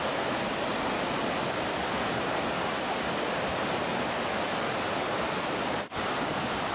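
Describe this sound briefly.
Waterfall pouring through a rock gorge into its plunge pool: a loud, steady rush of water.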